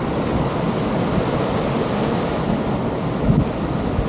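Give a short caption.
Ocean surf breaking and washing over rocks with a steady rush, under wind noise on the microphone.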